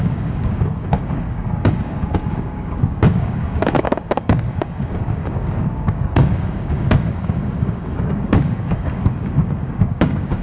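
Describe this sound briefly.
Fireworks display: a dense, continuous low rumble of bursts.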